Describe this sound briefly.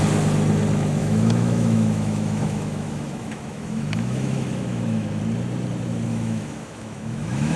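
Lifted 2008 Toyota Tacoma 4x4 pickup's engine revving up and falling back again and again as it drives a dirt trail, heard from outside the truck.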